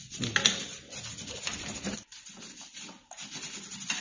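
A small bristle brush scrubbing a soapy bicycle chain in quick scratchy strokes, growing quieter and sparser about halfway through.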